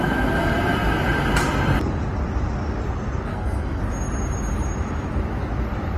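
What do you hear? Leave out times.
A Metro P3010 light-rail train moving at the platform, its motors giving a steady high whine with a faint rising squeal.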